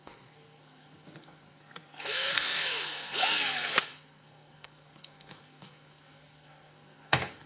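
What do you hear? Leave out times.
Cordless drill-driver backing out the small cap screws of an aluminium magnetic table's housing in four short whirring bursts, each rising and falling in pitch, the last two back to back. Metallic clicks and knocks of the screws and tool come in between.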